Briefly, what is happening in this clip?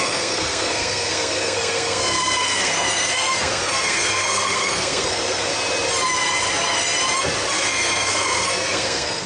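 Plunge router running on a slab-flattening jig.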